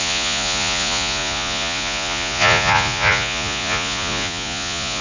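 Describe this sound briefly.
Chicken curry sizzling steadily in a pot on a gas burner while it is stirred with a wooden spoon.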